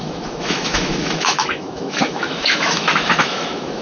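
A few light clicks and rustles of small fishing tackle and bait being handled, over a steady low hiss.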